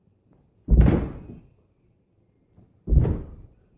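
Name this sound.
body landing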